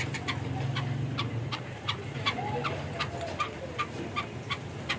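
Caged black francolin making a run of short, sharp ticks, about four a second, over a steady low background hum.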